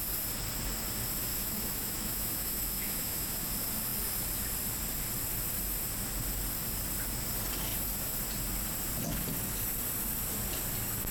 Faris Caves, Kanopolis, Kansas - Inside the Main Cave
Inside the center, main cave. A few small stones are tossed about. Some land in pools of water, some bounce off the inner walls. Air bubbles up through water early on. Birds, wind and cicadas can be faintly heard from outside. Stereo mics (Audiotalaia-Primo ECM 172), recorded via Olympus LS-10.
Geneseo, KS, USA, 3 September 2017